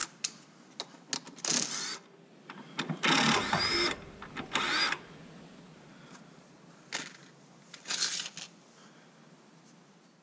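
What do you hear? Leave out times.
Ryobi cordless driver with a socket running in about seven short bursts, its motor whine rising in the longer runs, as it backs out the Loctite-set 10 mm pulley bolts on a supercharger.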